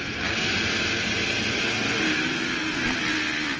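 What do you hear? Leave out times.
Kawasaki motocross bike's engine revving hard and shifting up and down through the gears at race pace, heard from the bike itself.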